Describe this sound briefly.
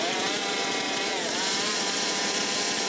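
Stihl two-stroke chainsaw running at high revs while carving into wood. Its engine note dips repeatedly as the chain bogs in the cut and climbs back each time.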